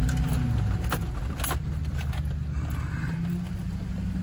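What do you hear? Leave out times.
Vehicle engine and road noise heard from inside the cabin while driving.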